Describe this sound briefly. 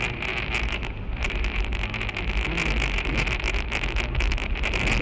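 Car cabin noise picked up by a dashcam while driving on a slushy winter road: a steady, loud rumble of engine and tyres with a hiss and many short clicks and rattles throughout.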